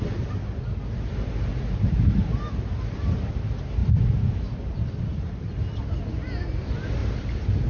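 Wind rumbling on an outdoor microphone by the sea, swelling in a gust about two seconds in, with a short sharp bump just after four seconds.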